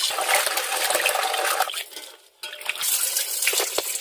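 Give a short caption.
Tap water running onto grated carrots in a steel colander as a hand rinses them.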